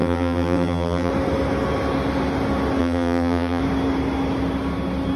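Heavy diesel truck engines of concrete mixer trucks running steadily, a constant low hum.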